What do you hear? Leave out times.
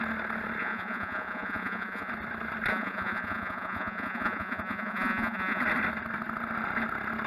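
Maytag Model 72 twin-cylinder two-stroke washing-machine engine running steadily on a homemade motorbike under way, heard close up from a frame-mounted action camera.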